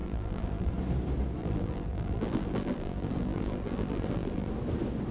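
Osaka Midosuji Line 10 series subway train running between stations, heard from inside the car: a steady low rumble with occasional clicks of the wheels over rail joints.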